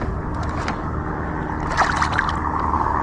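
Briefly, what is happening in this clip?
A steady low motor drone.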